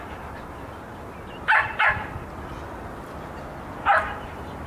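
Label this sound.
dog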